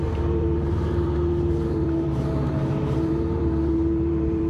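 Wheeled excavator's diesel engine running at a steady speed with a constant hum, while the machine works its boom.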